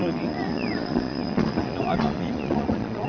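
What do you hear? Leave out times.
Bombardier Flexity Outlook low-floor streetcar running under the overhead wire: a steady rumble of wheels on rail with a thin high whine, easing slightly as it draws away.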